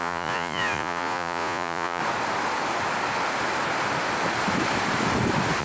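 Bull elk working its antlers in the branches of a small evergreen, with rustling and crackling of twigs and needles that gets louder near the end, over steady wind hiss. A single short high call, rising then falling, sounds about a second in.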